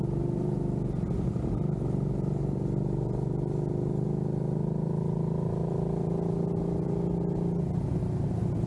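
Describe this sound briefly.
Cruiser motorcycle's engine running at a steady cruising speed, heard from on the bike.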